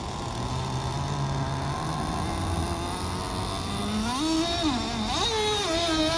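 Radio-controlled model speedboat's motor running, its pitch climbing about four seconds in, wavering, then holding a steady high whine near the end.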